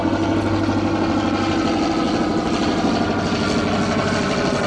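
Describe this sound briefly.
Piston engine and propeller of a Fieseler Storch-type high-wing light aircraft flying low overhead, a steady drone growing louder as it comes closer.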